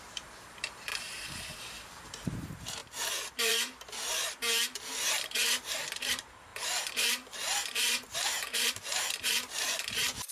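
Hand filing on a thin steel spatula blank held in a vise: rhythmic back-and-forth rasping strokes, about two a second, starting about two and a half seconds in. Each stroke sets the sheet squealing briefly. A single knock comes just before the strokes begin.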